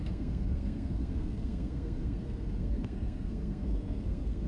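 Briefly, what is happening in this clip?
Steady low cabin rumble of a Boeing 737-700 on the ground as it moves off for departure.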